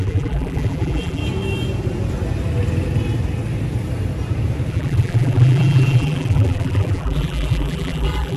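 Busy street traffic: cars and motorcycles running steadily in a dense city street, with one vehicle's engine swelling louder as it passes close about five and a half seconds in, and a few short high-pitched tones cutting through.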